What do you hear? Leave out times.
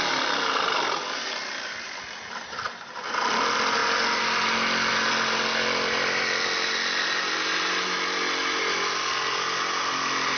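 Corded jigsaw running and cutting through a thin plywood sheet.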